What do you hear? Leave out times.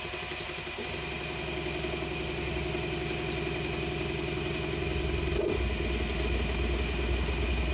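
Ortur Laser Master 2 Pro diode laser engraver running a raster fill: the stepper motors whir in a fast, even pulsing as the head scans back and forth, over the laser module's steady cooling-fan hum.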